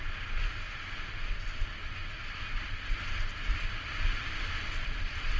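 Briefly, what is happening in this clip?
Wind buffeting a helmet-mounted camera's microphone over the tyres of an enduro mountain bike rolling fast down a dry, leaf-covered dirt trail, with a few small knocks from the bike.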